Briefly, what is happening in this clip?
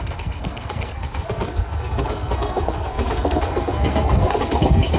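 Enshu Railway electric train passing close by.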